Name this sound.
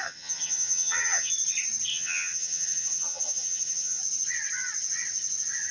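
birds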